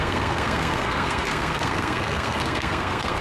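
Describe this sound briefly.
Steady rain falling.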